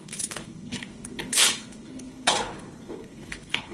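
Duct tape being handled: a strip pulled and torn from the roll, with two short rasping rips about 1.3 and 2.3 seconds in and small clicks and rustles between them.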